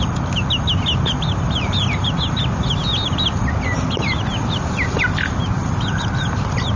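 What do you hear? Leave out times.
Six-week-old chicks peeping continually with many short, high, falling chirps as they feed.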